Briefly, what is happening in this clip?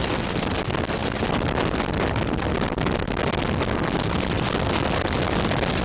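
Flexwing microlight trike in cruising flight: steady engine and propeller noise mixed with heavy wind rushing over the microphone in the open cockpit.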